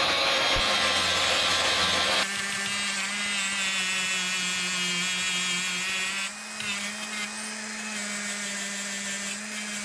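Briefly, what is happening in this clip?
Angle grinder grinding rust and steel off a hatchet head, the motor running with a steady note under load. The sound changes abruptly several times as passes are cut together.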